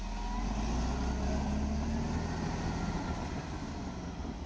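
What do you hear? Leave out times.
Bulldozer's diesel engine working under load.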